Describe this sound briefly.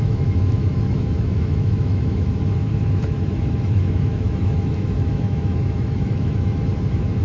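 Steady cabin noise of a Boeing 777 climbing after take-off: an even, loud rumble of the engines and rushing air, with a faint steady whine running through it.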